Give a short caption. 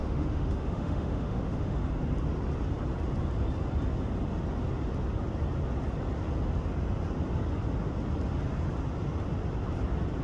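SRT diesel railcar set running as it pulls away along the track, a steady low rumble.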